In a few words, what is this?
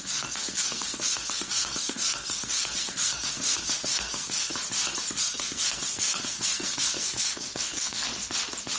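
balloon pump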